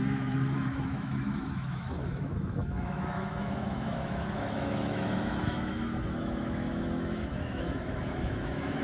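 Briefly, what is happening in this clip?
Race car engines passing on a road-course track, the engine pitch rising and falling repeatedly as the cars accelerate and slow.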